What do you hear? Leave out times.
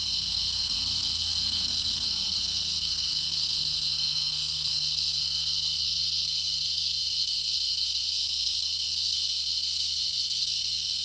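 Resonant cicada (Neotibicen resonans) calling in one long, unbroken high buzzing drone.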